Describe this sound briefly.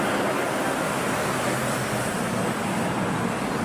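Bulk tanker truck and trailer driving past, a steady wash of engine and tyre noise.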